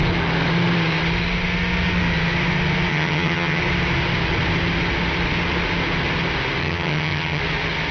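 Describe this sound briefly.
WLtoys V959 quadcopter's motors and propellers buzzing steadily, picked up close by its onboard camera's microphone with a layer of hiss; the pitch and level waver slightly as the throttle changes.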